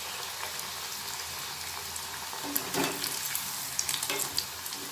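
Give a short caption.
Nimki, folded maida dough triangles, deep-frying in a pan of hot oil.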